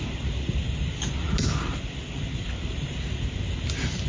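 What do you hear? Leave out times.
Scattered soft clicks and taps of small jewelry pliers handling fine wire, irregular.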